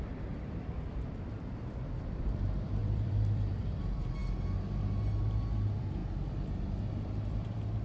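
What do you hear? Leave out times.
City road traffic: cars and a bus running past in a steady low rumble.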